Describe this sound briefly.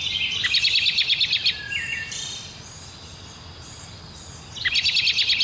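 Songbirds singing.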